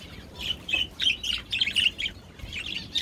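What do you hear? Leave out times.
Aviary birds chirping and calling.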